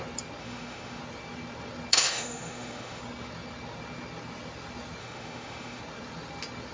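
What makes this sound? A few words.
metal tools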